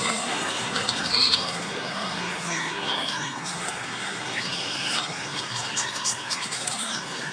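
A flock of birds calling from tall marsh grass, many short chirps and whistles overlapping in a busy chorus over a steady background hiss.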